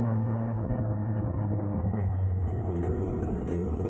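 Two-stroke dirt bike engines running at a fairly steady speed.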